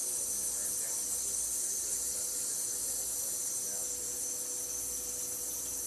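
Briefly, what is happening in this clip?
Wire EDM machine cutting: the spark erosion along the 0.010-inch wire under a water flush makes a steady, high-pitched sizzling hiss over a steady machine hum.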